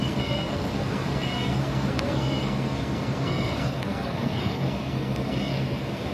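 Skyjack scissor lift's motion alarm beeping about once a second, short high beeps, over a steady low hum.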